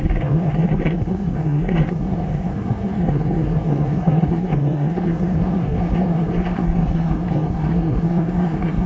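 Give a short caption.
Steady low rumble of road and engine noise inside a car's cabin while cruising, with a few faint knocks from the road.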